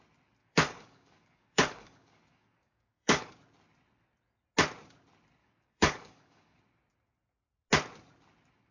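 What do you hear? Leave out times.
Centurion Arms Recce rifle, a semi-automatic AR-15 in 5.56 mm, firing Mark 262 ammunition shot by shot.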